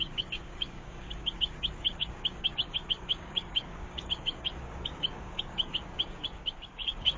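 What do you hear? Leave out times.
Goldfinch calling.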